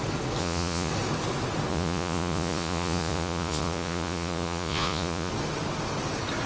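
Thick dark eel sauce poured from one glazed ceramic pot into another, with liquid dripping and splashing, over a steady low hum and hiss.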